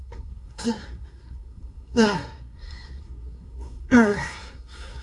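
A man groaning with effort three times, each groan falling in pitch, the last the loudest, with breathy exhales between: straining through the reps of a heavy set of dumbbell rows.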